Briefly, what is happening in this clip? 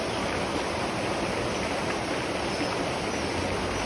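River water rushing steadily, an even unbroken wash of flowing-water noise.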